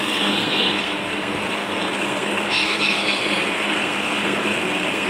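Ridge gourd and shrimp curry sizzling and crackling steadily in a non-stick pan as its liquid cooks down.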